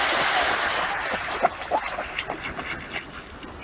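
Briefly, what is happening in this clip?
Small waves washing onto a sandy beach.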